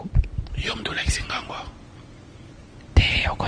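Soft, breathy whispered speech close to a microphone, in two spells with a quiet gap of about a second and a half in the middle.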